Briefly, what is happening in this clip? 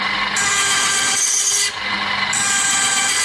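Key cutting machine running.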